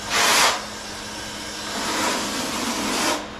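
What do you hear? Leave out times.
Hand trowel scraping and spreading tile mortar on a floor.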